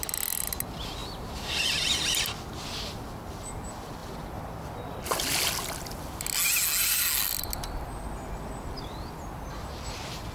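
Spinning reel's drag clicking in several short bursts as a hooked pike pulls line against the bent rod. The loudest burst, about six and a half seconds in, comes as the fish splashes at the surface.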